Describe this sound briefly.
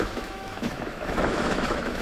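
Rocky Mountain Instinct mountain bike rolling down a dry-leaf-covered forest singletrack: tyres crunching over leaves and stones, with a steady clatter of the bike's chain and parts rattling over the bumps.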